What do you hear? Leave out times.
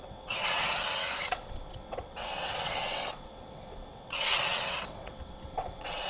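A Work Sharp electric knife sharpener grinding the steel edge of a dull kitchen knife on its spinning abrasive sanding discs, in the sharpening stage before honing.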